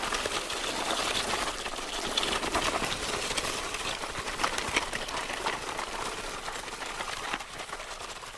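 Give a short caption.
Something being dragged across gravel: a continuous crunching and scraping of small stones.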